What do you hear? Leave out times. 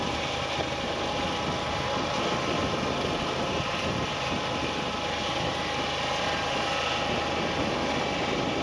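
Rimu portable sawmill driven by a 27 hp twin-cylinder Kohler petrol engine, running steadily under load while the saw cuts through a cypress macrocarpa log.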